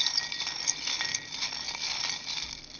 Sound effects > Human sounds and actions
Stirring ice in water
Stirring thin icy shards in a glass of water
cubes, ice, liquid, shards, stirring